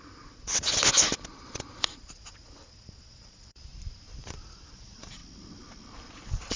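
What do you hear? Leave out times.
Footsteps on gravel as someone walks slowly.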